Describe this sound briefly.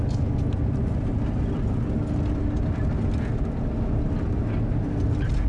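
Steady low rumble of a moving coach bus, its engine and road noise heard from inside the passenger cabin.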